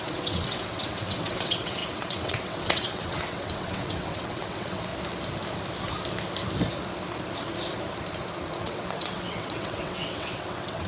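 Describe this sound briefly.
Chopped onion sizzling in hot oil in a wok: a steady frying hiss with scattered small crackles and pops.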